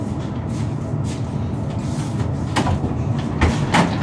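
Low steady room hum, then three light knocks and bumps in the last second and a half, like a door or cupboard being handled.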